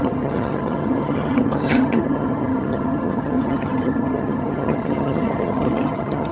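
A ship's engine and deck machinery running on board with a steady drone and a constant hum, with light metallic clicks and a brief clank about two seconds in.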